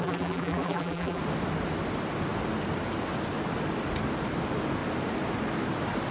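Steady rushing noise of electric wall fans running.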